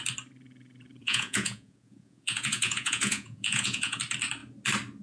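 Computer keyboard being typed on in about five quick bursts of key clicks, with short pauses between.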